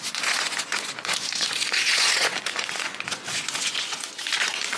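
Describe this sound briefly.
Paper gift wrapping crinkling and rustling as its sticker seal is peeled off and the paper bag is opened, a continuous run of fine crackles.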